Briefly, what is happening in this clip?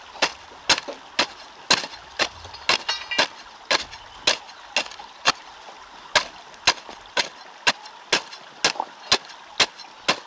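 Steady rhythmic chopping.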